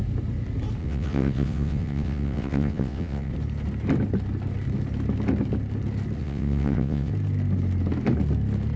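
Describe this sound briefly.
Car engine running steadily, heard from inside the cabin.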